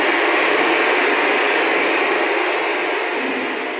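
Dense crowd applause, even and steady, fading out near the end.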